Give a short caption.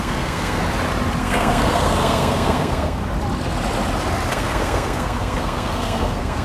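Small river waves washing onto a sandy beach, with wind buffeting the microphone: a steady wash of water and wind with slight swells.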